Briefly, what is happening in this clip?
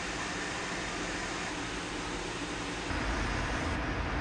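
Gas-fired Scotch marine steam boiler's burner and fan running steadily during a cold start.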